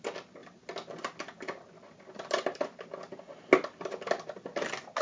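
Cardboard box packaging being handled, with irregular rustles, taps and clicks and one sharp click a little under four seconds in.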